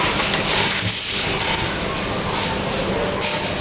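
Ballpoint pen scratching across paper as lines are drawn along a plastic ruler, in short strokes, the clearest about half a second in and again near the end, over a faint steady hiss.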